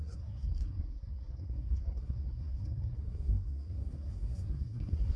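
Steady low rumble of a car driving slowly on an unpaved road, tyre and engine noise heard from inside the cabin.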